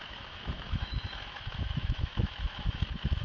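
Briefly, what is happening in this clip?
Continuous rushing noise of a burst water main jetting water high into the air, with irregular low rumbling.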